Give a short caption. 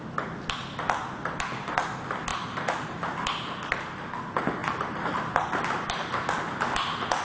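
Table tennis ball in a continuous rally.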